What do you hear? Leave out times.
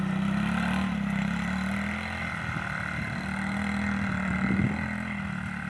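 Small quad bike's engine running at steady high revs while it drifts circles on snow.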